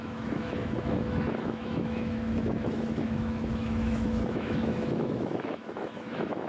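The high-speed catamaran ferry Condor Rapide, an 86 m Incat wave-piercer, passing with a steady engine hum that fades out about five and a half seconds in. Wind buffets the microphone throughout.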